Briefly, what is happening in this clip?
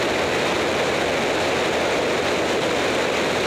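Light aircraft in flight: a loud, steady rush of wind and engine noise that does not change.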